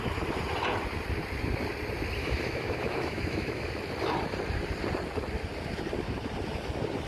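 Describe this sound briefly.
Heavy diesel engines running steadily, from a dump truck driving and manoeuvring and a Caterpillar excavator at work, with a few sharp clanks now and then.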